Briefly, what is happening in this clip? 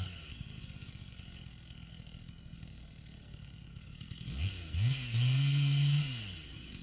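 Chainsaw cutting into a tree: after a low steady rumble.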